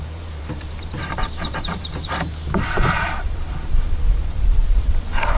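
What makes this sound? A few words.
wood boards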